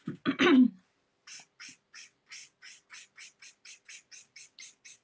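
Alcohol-ink marker colouring in with quick back-and-forth strokes, its tip scratching softly across the paper about four times a second, starting about one and a half seconds in.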